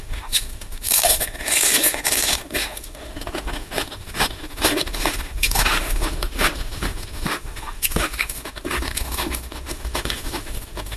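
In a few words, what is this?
chewing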